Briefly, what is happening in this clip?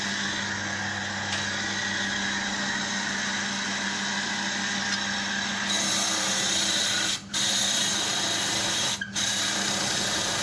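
Water-cooled diamond trim saw running with a steady hum while its blade grinds through rough opal, the cutting noise dropping away briefly a few times as the stone is eased off the blade.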